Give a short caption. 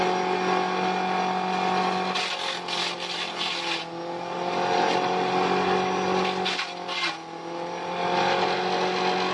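Small chaff cutter (mesin cacah) driven by an electric motor through a V-belt, running while leafy branches are fed in and shredded. A steady motor hum with coarse chopping noise on top.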